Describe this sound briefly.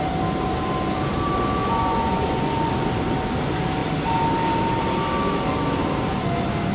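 Railway station platform ambience: a steady noise bed with a low hum, and over it a slow tune of held, pure-sounding notes stepping between a few pitches.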